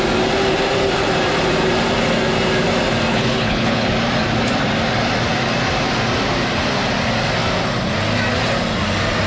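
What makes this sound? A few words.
tractor engine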